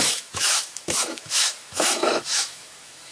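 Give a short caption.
Handling noise on a tabletop: a run of short scrapes and knocks, as of the wooden board and craft pieces being moved and set down, in two clusters with a pause between.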